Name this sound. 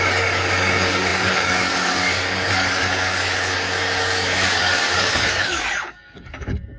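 circular saw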